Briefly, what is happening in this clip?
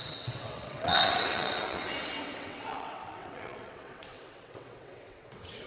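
Basketball game sounds in a large gym: the ball bouncing on the wooden court as it is dribbled, with players' voices and calls throughout.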